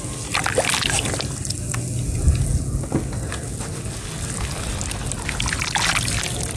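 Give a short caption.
Hands crumbling dry powdery earth into a basin of muddy water and squeezing the wet mud under the surface. Water sloshes and squelches throughout.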